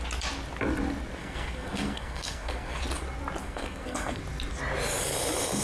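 Close-miked eating by hand: chewing and lip smacks with small clicks, and fingers mixing rice and curry on metal plates. About four and a half seconds in, a louder hissing noise lasts roughly a second.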